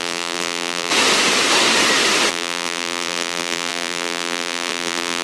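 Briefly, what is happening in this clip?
Water pouring steadily over a tiered stone cascade into a shallow pool, a continuous rush and splash.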